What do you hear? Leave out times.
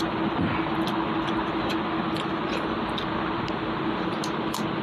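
Eating by hand close to a lapel microphone: scattered small clicks of chewing and mouth sounds, and fingers working rice and fish curry on a steel plate, over a steady low hum and hiss.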